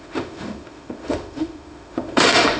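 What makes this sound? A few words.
air filter housing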